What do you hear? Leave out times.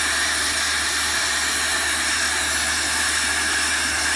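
Thermal-lance oxygen cutting into a solid steel shaft: a loud, steady rushing hiss of the oxygen jet burning through molten steel, with a steady low hum underneath.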